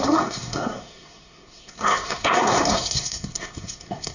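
Small long-haired dog barking: two barks right at the start and two louder ones about two seconds in.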